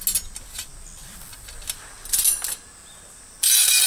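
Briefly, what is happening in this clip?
Stainless-steel fire-pit frame and grill parts clinking, ticking and scraping as they are handled and fitted together.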